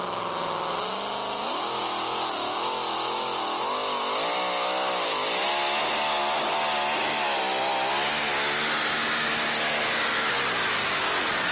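Supercharged pickup truck pulling engine at full throttle, hauling a weight-transfer sled down a pulling track. It runs steadily at first, then opens up about one and a half seconds in, its pitch surging up and down repeatedly through the pull.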